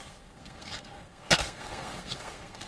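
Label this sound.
shovel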